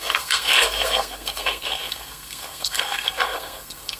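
Hard plastic drill battery casing handled and pushed against the battery pack being fitted inside it: irregular scraping and rubbing with small clicks, loudest about half a second in.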